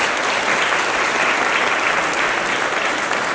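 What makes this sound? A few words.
applause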